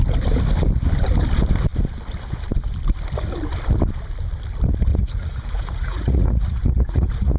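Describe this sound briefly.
Wind rumbling on the microphone, with water splashing and slapping against a kayak's hull as it is paddled through choppy water.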